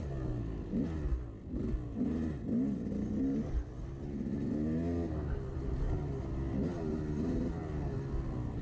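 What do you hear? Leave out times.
Yamaha YZ250X two-stroke single-cylinder dirt bike engine being ridden hard, revving up and easing off again and again, its pitch climbing with each burst of throttle.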